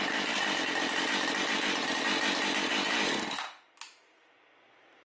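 Husqvarna 550XP two-stroke chainsaw engine running loud for about four seconds, then cutting off abruptly, followed by a single click.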